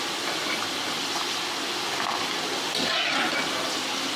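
Hot ghee sizzling steadily around fried arbi (taro root) pieces as they are lifted out and drained. About three seconds in there is a sharp tap followed by a short louder burst of sizzling.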